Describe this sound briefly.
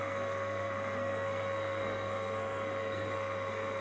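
Vacuum cleaner running steadily: an even rush of air with a constant motor whine, barely changing.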